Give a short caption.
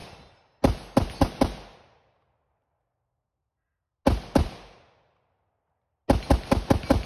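Palmetto State Armory AK-103 rifle firing 7.62x39 in rapid strings: two single shots.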